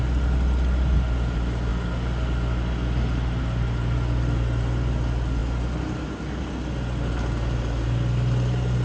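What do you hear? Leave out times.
2013 BMW M3's 4.0-litre V8 idling with a low, steady note.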